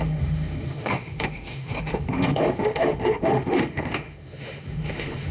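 Metal clicks, key jingling and scraping as a padlock is unlocked and worked free of a rusty iron sliding barrel bolt on a door. There is one sharp click early on and a run of rapid rattling and scraping about halfway through.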